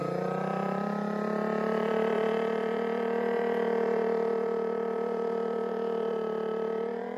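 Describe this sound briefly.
3D-printed miniature Federal Signal Thunderbolt 1003 siren sounding as the blower feeding it is switched on.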